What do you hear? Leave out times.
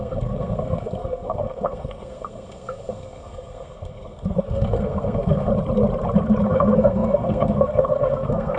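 Scuba divers' exhaled breath bubbling out of regulators, heard underwater.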